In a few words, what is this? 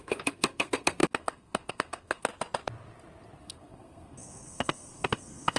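hammer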